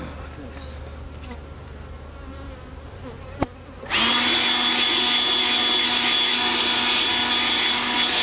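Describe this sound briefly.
Honeybees buzzing around an opened hive.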